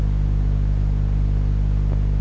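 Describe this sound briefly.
Steady electrical hum with a stack of overtones under a soft even hiss, the background noise of an old film soundtrack.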